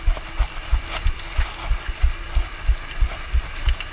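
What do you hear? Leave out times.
Mountain bike ridden over rough trail, picked up by a camera on the rider or bike.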